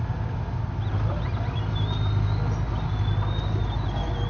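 Diesel engine of a Komatsu mini crawler dozer running steadily as the machine pushes soil. A thin, wavering high-pitched squeal comes and goes over the engine drone.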